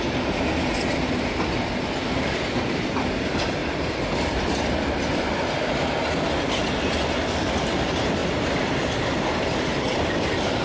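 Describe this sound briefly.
Freight tank wagons rolling past close by.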